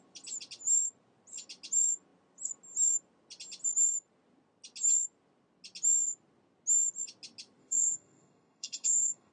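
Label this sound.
wren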